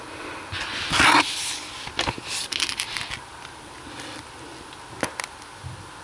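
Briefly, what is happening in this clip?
A hand rustling and smoothing a sheet of calligraphy paper on a felt pad.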